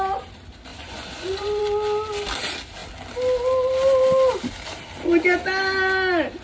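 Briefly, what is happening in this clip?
Excited wordless exclamations, drawn-out "ooh" and "aah" sounds from a woman's and a girl's voices.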